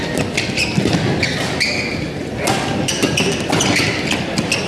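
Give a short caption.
Badminton rally: sharp racket-on-shuttlecock strikes at an irregular pace.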